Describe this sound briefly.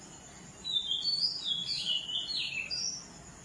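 Battered potato slices deep-frying in oil on low-medium heat, a soft steady sizzle.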